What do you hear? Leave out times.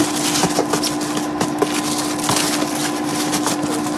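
Plastic-wrapped items and fabric drawstring bags rustling and crinkling as they are handled and packed into a plastic storage tote, with scattered small knocks and clicks.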